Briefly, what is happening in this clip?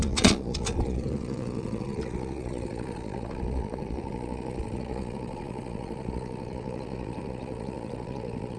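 A heavy truck's engine idling steadily.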